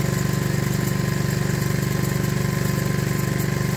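79cc 3 hp Predator single-cylinder four-stroke engine running steadily, belt-driving a 75 A 12 V alternator that is charging a battery.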